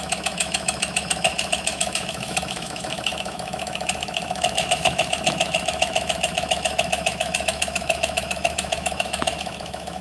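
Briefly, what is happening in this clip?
1909 Carette hot-air (Stirling-type) model engine running.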